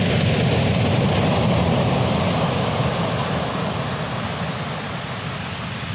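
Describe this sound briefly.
Sea waves breaking and washing over a pebble beach: four slow surges of surf.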